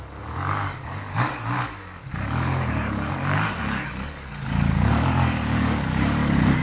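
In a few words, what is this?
motorcycle engine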